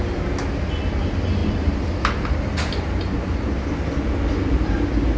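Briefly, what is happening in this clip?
Steady low rumble of background noise, with a few sharp light clicks of metal parts and screws being handled.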